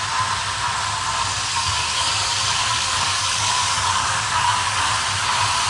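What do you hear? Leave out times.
Narrow-gauge steam locomotive drawing slowly closer, its steam hissing over a low rumble with a steady high hum, all growing gradually louder.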